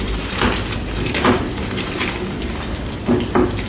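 Spatula stirring thick paneer gravy in a non-stick pan, mixing in a little added water: a few faint scrapes and soft taps against the pan.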